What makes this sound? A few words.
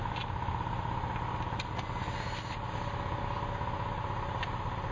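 motor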